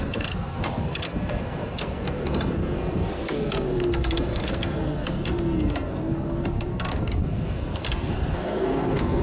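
Cargo e-bike with a box on its front rack rattling and clattering as it rolls over rough pavement, over a steady road and wind rumble. A few short wavering tones glide up and down about halfway through.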